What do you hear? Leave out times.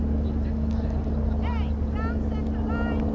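A steady, low mechanical drone like a motor running.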